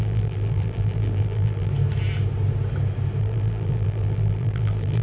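3D pen's filament feed motor running steadily with a low hum while it extrudes plastic onto a plastic case seam. A faint regular ticking stops about two seconds in, with a short hiss at the same moment.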